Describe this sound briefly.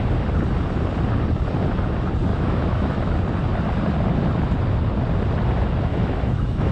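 Ute taxi driving along, heard from its open rear bed: steady engine and road noise with wind buffeting the microphone.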